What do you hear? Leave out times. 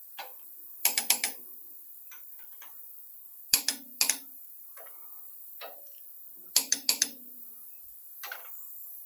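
Torque wrench on the Ford 302's cylinder head bolts.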